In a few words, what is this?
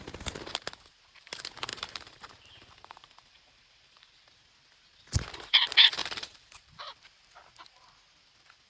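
parakeet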